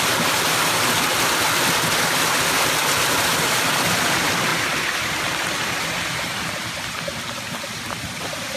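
Small woodland waterfall splashing over mossy rocks into a shallow pool: a steady rush of water that grows fainter through the second half.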